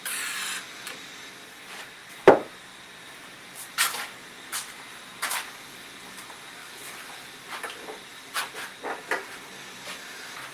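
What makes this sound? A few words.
lawn mower engine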